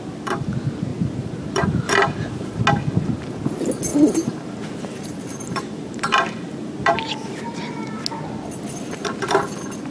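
Metal Beyblade spinning tops clashing and rattling in their battle stadium: scattered sharp metallic clicks and clinks, with two short jingling rattles.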